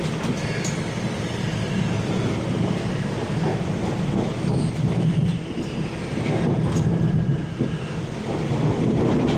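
A TER regional train running along the track, heard from inside the passenger car: a steady rolling rumble, with a few sharp clicks along the way.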